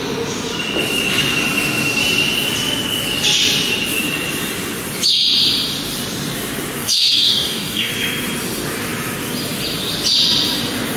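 Chalkboard duster wiping chalk off a board in four strokes, each a sharp swish that fades quickly, a couple of seconds apart. A thin, steady high tone sounds faintly between the strokes.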